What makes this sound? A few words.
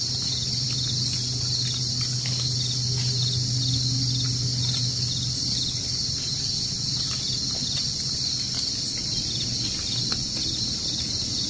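insects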